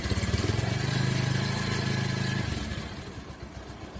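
Motorcycle engine running as the bike pulls away, loudest about one to two and a half seconds in, then fading as it rides off.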